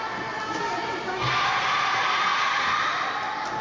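Crowd of spectators cheering and shouting, growing louder about one and a half seconds in.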